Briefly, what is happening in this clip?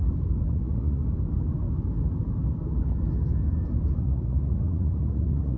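Steady drone of an airliner's jet engines and rushing airflow, heard inside the passenger cabin in flight.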